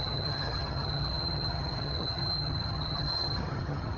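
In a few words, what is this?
cricket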